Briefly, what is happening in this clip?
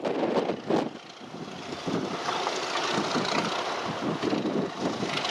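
Wind buffeting the microphone.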